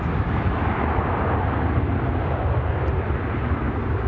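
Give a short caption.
Jet airliner engine noise.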